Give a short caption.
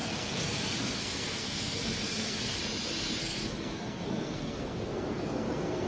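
Coupled E3 and E5 Shinkansen train running past the platform, with the steady rumble of wheels and running gear.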